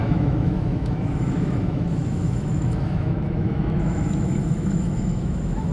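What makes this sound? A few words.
traffic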